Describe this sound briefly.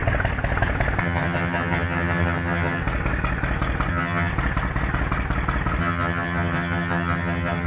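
Yamaha XV1600's air-cooled V-twin engine, fitted with Highway Hawk slip-on exhausts, running at a steady idle.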